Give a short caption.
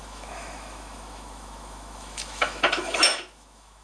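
Hard clicks and a short clatter of knocks on a workbench as a fork-oil bottle is set down and the arms of a cast-iron Armstrong lever arm damper are taken in hand.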